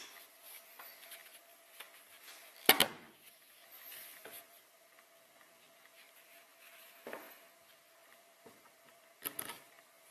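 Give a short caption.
Irregular clicks and knocks of plastic and metal parts being handled as the head cap of a pneumatic stapler is fitted back on after a piston replacement.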